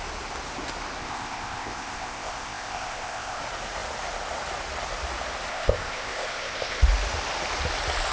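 Stream water rushing over rocks, a steady hiss that grows slightly louder, with two brief low thumps about six and seven seconds in.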